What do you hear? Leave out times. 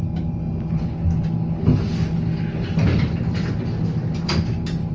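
Düwag MGT6D low-floor tram running, its traction drive giving a steady multi-tone whine that glides smoothly down in pitch as the tram brakes toward a stop.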